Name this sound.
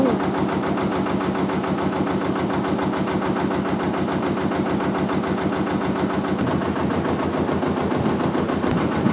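boat engine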